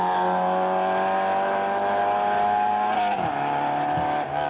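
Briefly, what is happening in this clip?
Race car engine revving hard through a slalom course, climbing in pitch and dropping back at each gear change.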